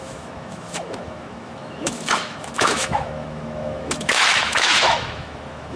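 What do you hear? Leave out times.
A bullwhip cracking in a fast figure-eight, a combination of cattleman's and underhand cracks.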